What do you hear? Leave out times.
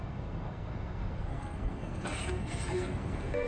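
Street traffic noise: a steady low rumble of vehicles, with faint distant voices.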